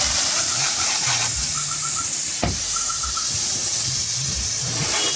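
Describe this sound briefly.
Hiss of water sprayed from a hose nozzle onto a car's door frames, sills and bodywork, steady throughout.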